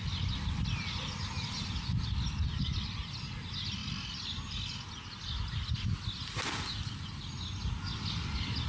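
Golf club striking the ball off the fairway: one sharp crack about six and a half seconds in. Birds chirp throughout, with a low wind rumble on the microphone.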